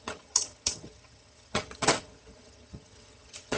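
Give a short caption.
Irregular clicks and light knocks of a metal-bodied model locomotive and its chassis being handled and fitted together by hand, about ten in all.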